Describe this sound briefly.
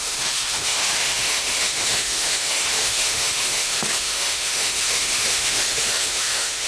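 Wiping a counter or tabletop: repeated rubbing strokes across the surface.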